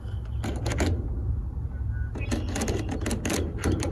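A metal screwdriver blade clicking and scraping against a heat pump start capacitor's terminals as they are shorted together. There are two clicks about a second in, then a quick run of clicks in the last second and a half. No spark or pop is heard, the sign that the capacitor holds no stored charge.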